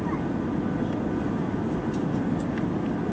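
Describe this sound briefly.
Steady, deep cabin noise of an airliner heard from inside at a window seat: engine and airflow noise during a low descent on approach with the flaps extended.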